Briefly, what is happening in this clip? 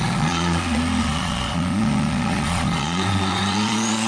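Turbocharged Toyota engine in a rock-crawling buggy under load. It blips in quick revs.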